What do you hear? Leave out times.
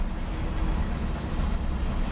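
Steady low-pitched road and engine noise inside a pickup truck's cab moving at highway speed.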